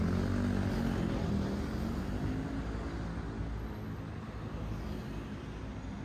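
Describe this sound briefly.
Busy city street traffic passing steadily.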